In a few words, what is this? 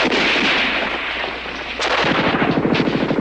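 explosion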